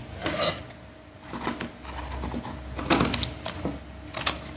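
Yellow padded mailer envelope being handled on a wooden tabletop: scattered light rustles and taps, with a few sharp clicks, the loudest near the end.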